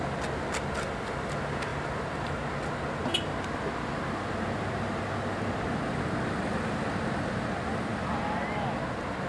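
Scania L113CRL buses' diesel engines idling with a steady low hum. A few light clicks come about half a second in, and faint voices sound in the background.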